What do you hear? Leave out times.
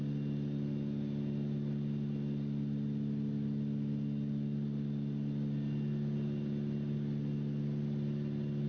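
Cabin noise of a Britten-Norman BN-2 Islander in flight: its twin engines and propellers drone steadily and loudly, and the lowest part of the drone fades out and returns a couple of times.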